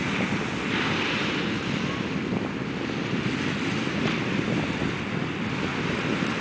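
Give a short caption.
Small waves washing and breaking on a sand beach, a steady rush of surf, with wind on the microphone.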